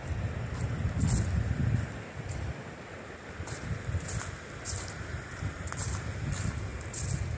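Wind buffeting the phone's microphone in uneven gusts, with crisp rustles about every second, over a steady rush of water from river rapids.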